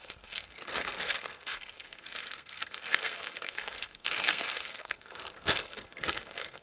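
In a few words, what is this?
baking paper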